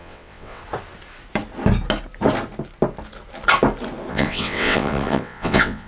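A metal spoon stirring thick glue slime in a glass bowl, clinking and scraping against the glass in quick, irregular strokes that start about one and a half seconds in.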